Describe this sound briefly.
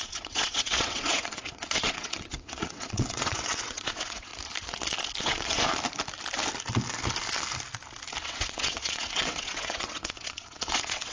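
Foil trading-card pack wrappers crinkling and tearing as packs are opened, with cards handled and set down onto stacks.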